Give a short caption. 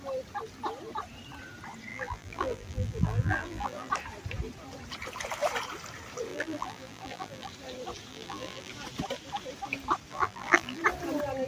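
A flock of ducks on a pond quacking and calling, in short irregular calls that overlap.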